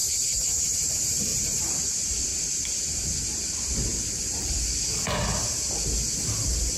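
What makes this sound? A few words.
cicada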